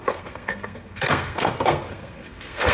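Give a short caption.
Irregular knocks, clicks and scrapes of hands working on a Lexus RX450h front air strut: the rubber dust boot being cut and pulled away and its metal clamp bands taken off.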